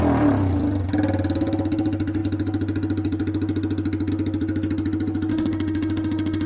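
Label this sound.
motorcycle engine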